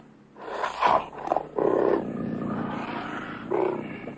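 Cougar growling and snarling: a couple of short snarls about a second in, then a longer rasping growl, and another short snarl near the end.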